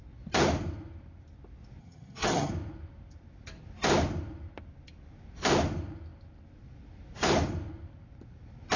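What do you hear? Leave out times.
Polymer80 PF940 Glock-pattern 9mm pistol fired in slow single shots at an indoor range.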